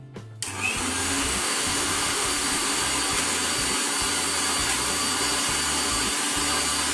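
Electric mixer grinder with a stainless steel jar running, grinding basil leaves, cashews and oil into a paste. The motor starts up suddenly about a second in, runs steadily, and cuts off just before the end.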